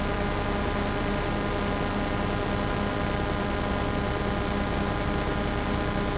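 Steady hiss with an electrical hum and buzz from the recording itself, no distinct events; the level steps up slightly at the very end.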